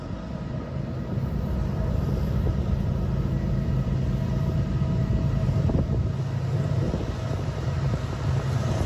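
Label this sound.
freight train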